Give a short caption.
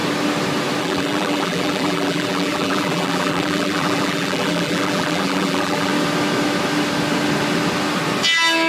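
Panel-processing machine for compact laminate running with a steady machine noise and a low droning tone.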